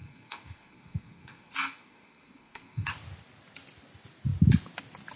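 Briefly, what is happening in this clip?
Typing on a computer keyboard: faint, irregular key clicks.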